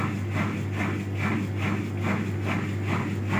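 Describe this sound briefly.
Sharp automatic washing machine running its spin-dry cycle.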